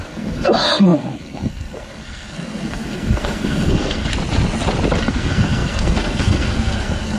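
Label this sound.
mountain bike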